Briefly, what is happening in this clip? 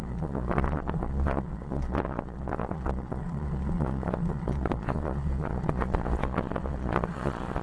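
Wind buffeting the microphone of a bike-mounted camera while cycling, over a steady low road rumble. Frequent irregular knocks and rattles come through the mount from the bumpy shoulder.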